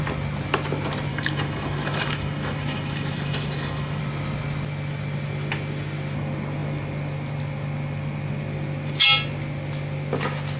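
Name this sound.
cloth wiping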